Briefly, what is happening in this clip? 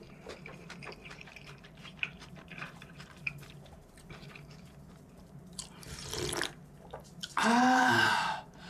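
Jjamppong noodles slurped off chopsticks.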